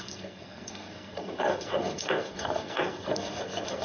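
Kitchenware clattering: sharp clinks and knocks of utensils and a metal bowl, a handful of them in the second half, two louder than the rest.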